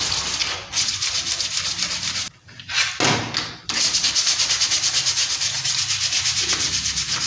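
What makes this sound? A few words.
scrub brush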